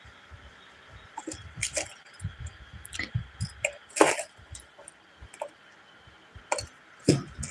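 Small crystal stones clicking and knocking against each other as they are sorted through by hand, in faint, irregular clicks.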